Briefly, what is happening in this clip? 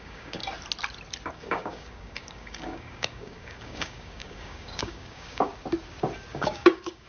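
Water dripping and splashing in a clay basin as feet are washed by hand: a scattered series of small, irregular drips and splashes.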